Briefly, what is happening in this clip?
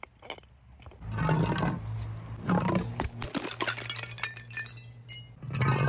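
Glass jars and bottles tumbling down concrete steps.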